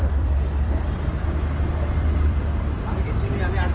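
Outdoor background noise: a steady low rumble with faint voices in the distance.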